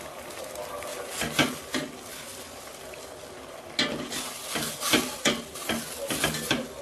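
Metal ladle stirring chayote leaves into coconut milk in a stainless steel pot, with a steady hiss. Clinks and scrapes of the ladle against the pot come twice early and then in quick succession, about three a second, through the second half.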